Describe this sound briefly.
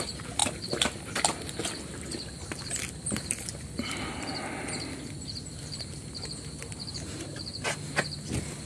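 Dogs swimming in a still creek, faint: light water splashes and scattered small clicks.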